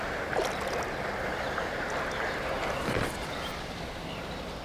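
Water sloshing and lapping against a float tube while a hooked wels catfish is at the surface beside it, with a brief sharp thump about three seconds in.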